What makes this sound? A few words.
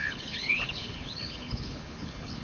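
bird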